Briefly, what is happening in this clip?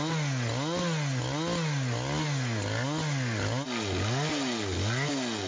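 Two-stroke chainsaw cutting wood.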